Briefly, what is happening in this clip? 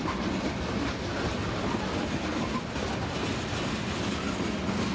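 Freight train cars, tank cars and lumber flatcars, rolling past: a steady rumble of steel wheels on rail with repeated clicks.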